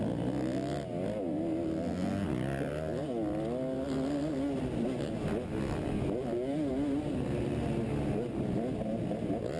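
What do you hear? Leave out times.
Motocross bike engine at full race pace, heard close from a helmet camera, its pitch climbing and dropping again and again as the rider opens and closes the throttle and shifts gears.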